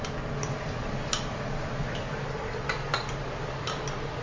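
A metal spoon clinking lightly and irregularly against a small ceramic bowl, about eight clinks, as a sauce is stirred in it, over a steady low hum.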